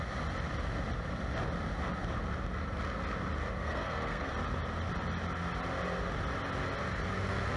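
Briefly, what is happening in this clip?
Stock car's race engine running hard at racing speed, heard loud and steady from on board the car.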